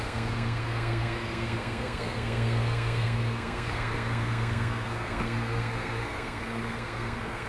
Walking on the road, Traffic Sound
Binaural recordings
15 March 2014, 17:53